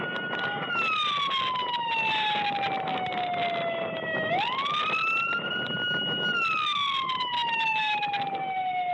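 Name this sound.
siren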